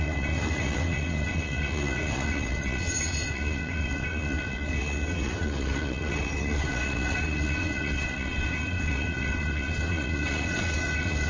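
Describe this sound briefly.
Union Pacific autorack freight train rolling past at a grade crossing: a steady rumble of wheels on rail with some clickety-clack. Over it runs a steady high-pitched ringing in several tones.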